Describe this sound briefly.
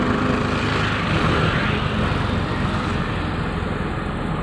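A moving road vehicle, heard from on board: its engine runs steadily under a constant hiss of tyres and wind.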